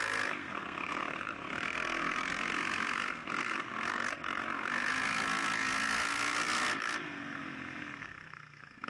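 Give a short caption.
Off-road vehicle engine running.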